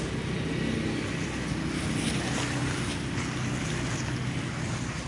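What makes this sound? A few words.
background hum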